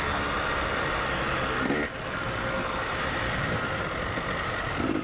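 Dirt bike engine running under throttle on a muddy trail, revs climbing briefly about one and a half seconds in.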